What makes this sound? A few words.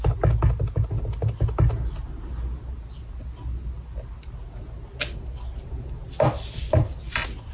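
rubber stamp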